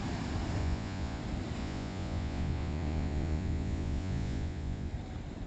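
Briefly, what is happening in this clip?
Ocean surf breaking and washing over shoreline boulders: a continuous rushing that swells and eases with each wave.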